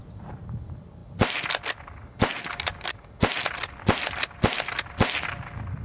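Remington Model 12 .22 pump-action rifle fired six times in quick succession, the shots coming faster after the first two, with the pump action clacking between shots as it is worked.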